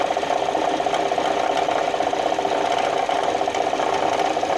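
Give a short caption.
Kia engine idling with a fast, even knocking rattle, which the mechanics trace to a worn bearing in the water pump.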